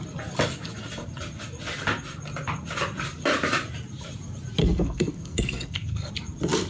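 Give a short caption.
Close eating sounds.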